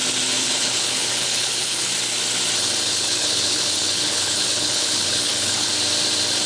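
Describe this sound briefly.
Belt grinder running steadily with a knife's handle scales pressed against the moving abrasive belt, making a continuous sanding hiss over a low motor hum.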